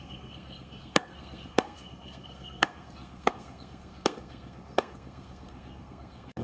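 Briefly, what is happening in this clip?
Cleaver chopping fish into pieces on a wooden chopping board.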